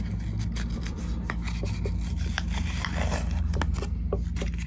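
Sterile paper-and-plastic peel pack of a tattoo ballpoint pen cartridge being peeled open and handled: rubbing and rustling of the packaging, with a few sharp little ticks, the loudest about three seconds in.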